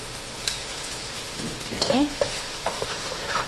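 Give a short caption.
Spaghetti being tossed with metal tongs in a frying pan of hot shrimp: a steady sizzle, with a few sharp clicks as the tongs work against the pan.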